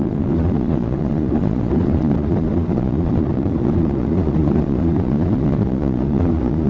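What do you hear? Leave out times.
Boeing 737 jet engines at takeoff thrust, heard from inside the passenger cabin as a steady low drone with airflow noise, through the takeoff and initial climb.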